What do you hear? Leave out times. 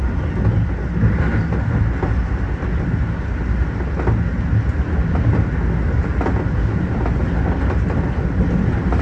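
Keio Line electric commuter train running on rails, heard from inside the train: a steady low rumble of wheels on track with irregular clacks as the wheels cross rail joints and points.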